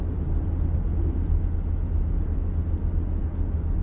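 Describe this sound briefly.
Car driving in the rain: a steady low rumble of road and engine noise, with little hiss on top.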